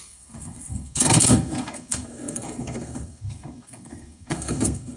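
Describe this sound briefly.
Irregular clicks, taps and rustling of wires being bent and worked into a metal breaker panel.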